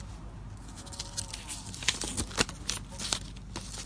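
A sheet of paper being torn from a small spiral-bound notepad: a run of short, irregular crackles and rips that begins about a second in and is busiest in the second half.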